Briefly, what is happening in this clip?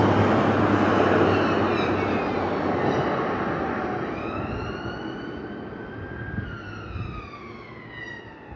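Police cars and a van passing with their sirens wailing.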